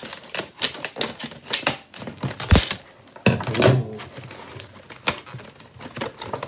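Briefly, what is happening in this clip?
Plastic and cardboard packaging of a portable doorbell being handled and opened: a run of clicks, taps and rustles.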